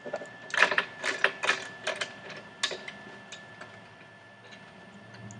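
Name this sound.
keyboard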